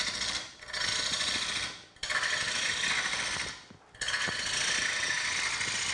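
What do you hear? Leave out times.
A bowl gouge cutting into a spinning Bradford pear bowl blank on a wood lathe, the side of the tool used as a scraper to knock the corners off while rough-turning.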